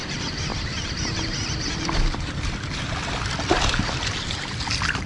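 Water splashing and lapping at the bank as a hooked bass is played and brought in by hand, with scattered light clicks of rod and reel handling.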